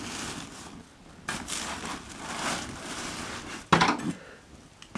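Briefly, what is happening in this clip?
Metal spade scraping and knocking against a steel burn drum as burning cardboard is pushed back into it.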